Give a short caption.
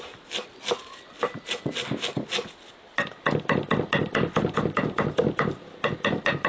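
A cleaver chopping fresh parsley on a thick wooden chopping board.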